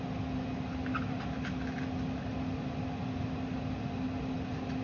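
Steady mechanical hum of a room appliance with a constant low tone, and a few faint clicks as a kitchen knife cuts through a green bell pepper.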